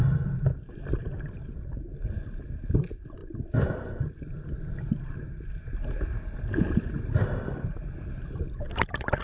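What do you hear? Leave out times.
Sea water splashing and gurgling around the camera, mostly underwater, in irregular surges.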